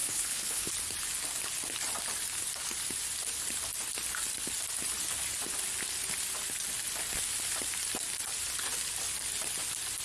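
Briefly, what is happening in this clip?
Steady rain falling: an even hiss with many separate drops ticking through it, over a low rumble.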